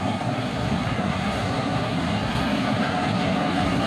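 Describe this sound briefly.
Freight train hauled by twin WAG-5HB electric locomotives approaching, a steady hum and rumble that grows slowly and evenly louder.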